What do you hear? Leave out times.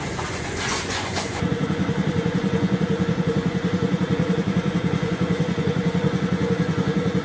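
An engine idling. For the first part, a string of sharp clicks and knocks sounds over its low hum.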